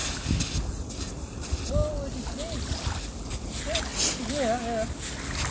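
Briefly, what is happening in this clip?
Wind rumbling on the microphone in uneven gusts.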